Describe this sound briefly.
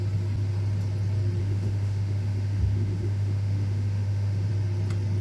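Steady low hum with an even hiss over it, and a faint tick or two.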